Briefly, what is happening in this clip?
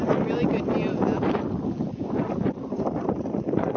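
Wind buffeting the microphone as a steady low rumble, with faint voices in the background.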